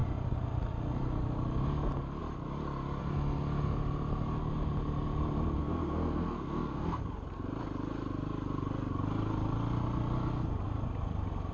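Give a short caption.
Dirt bike engine running under load on a trail ride, its note climbing and dropping repeatedly as the throttle is opened and closed.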